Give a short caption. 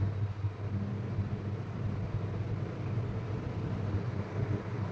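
Steady low machine hum with an even rushing noise underneath, holding at the same level throughout.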